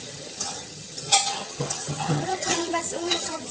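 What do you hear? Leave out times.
Broccoli and carrots sizzling in a steel kadai over a gas flame. A metal spatula stirs them, scraping and clinking against the pan many times.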